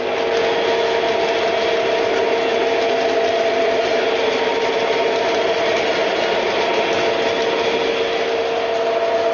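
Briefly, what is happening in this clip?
MTH O gauge model train rolling by on three-rail track: a steady mechanical whir from the locomotive motor and wheels, with steady humming tones.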